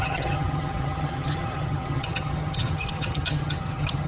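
Scattered light metallic clicks and ticks, about eight over a few seconds, as small metal rings and parts are fitted by hand onto the axle of a reed tip profiling machine.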